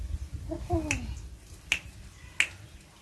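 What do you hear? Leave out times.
Fingers snapping five sharp times at irregular intervals, as a cue to call a young spotted dove to the hand.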